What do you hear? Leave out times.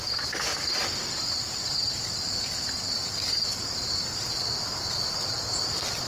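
A high, finely pulsing trill from a chorus of insects runs steadily throughout. A few soft scrapes and taps of fingers against weathered wood come through now and then.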